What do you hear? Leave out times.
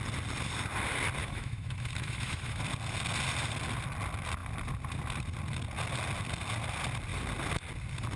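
Freefall wind rushing over a body-mounted camera's microphone: a loud, steady rush with deep buffeting.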